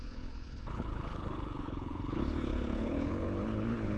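Dirt bike engine running and pulling away. Its pitch rises and wavers as the throttle opens, with an abrupt change in the sound about a second in.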